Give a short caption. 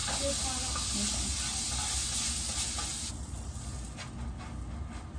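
Pancake batter sizzling in a hot greased frying pan.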